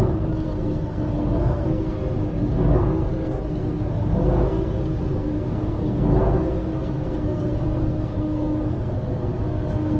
Recordist: Saso Puckovski
Description: Close to the harbour next to an industrial crane. Industrial noises, engines, breaking waves, people talking, bikes and birds in the distance. Recorded with ZOOM H2N Handy Recorder.